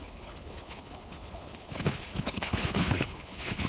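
Footsteps crunching in snow close to the microphone, starting about halfway through as an irregular run of crunches.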